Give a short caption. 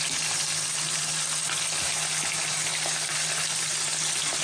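Small whole fish frying in hot oil in a pan.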